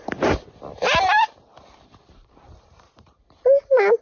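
A baby squealing and babbling close to the microphone in short bursts, each rising in pitch: a few in the first second and a half, then a pause, then two more near the end.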